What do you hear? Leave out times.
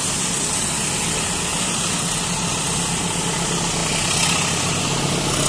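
Wet-road traffic noise of motorcycles and cars, with a diesel-hauled passenger train passing on the track behind.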